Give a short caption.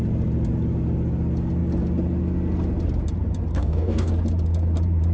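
A Chevrolet Camaro running on the road, heard from inside the cabin: the steady drone of its engine and drivetrain.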